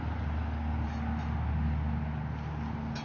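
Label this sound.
vehicle engine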